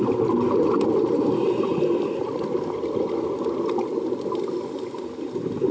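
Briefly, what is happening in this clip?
Scuba regulator breathing heard underwater.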